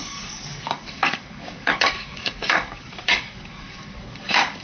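Plastic tray and yogurt cups knocking and clattering on a tabletop as they are handled: about seven short, sharp knocks at uneven intervals, the loudest near the end.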